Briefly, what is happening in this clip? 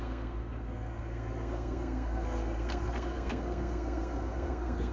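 Heavy diesel engines of an excavator and dump truck running steadily, with a few sharp knocks.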